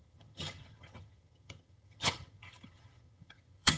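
Carpet being pressed and worked onto a tack strip by hand: a few short scratchy rustles of carpet, then one sharp knock near the end.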